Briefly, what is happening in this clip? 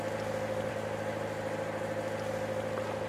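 A fishing boat's engine running steadily.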